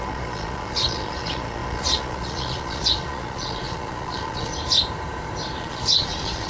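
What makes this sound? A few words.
bird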